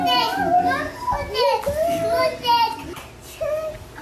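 Toddlers' high-pitched voices babbling and calling out while they play.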